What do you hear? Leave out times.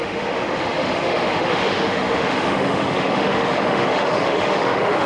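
A train running on a metre-gauge railway, its noise getting steadily louder as it comes nearer.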